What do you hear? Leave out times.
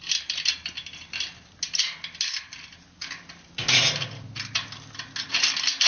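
Small metal hardware clicking and rattling as a nut and bolt are fitted to the steel frame of a mesh garden cart.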